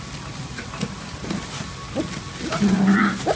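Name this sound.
puppy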